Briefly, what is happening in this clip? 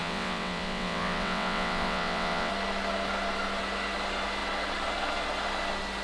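Lefant F1 robot vacuum cleaner running on carpet: a steady motor and suction-fan drone with a low hum and a thin high whine.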